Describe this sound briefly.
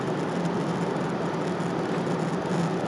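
Airliner cabin noise in flight: the steady rush of the engines and airflow, with a constant low hum under it.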